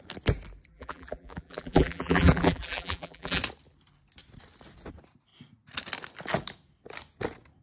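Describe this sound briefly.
Smartwatch packaging being torn open and crinkled by hand, in irregular bursts of ripping and rustling with scattered knocks and clicks as the box is handled.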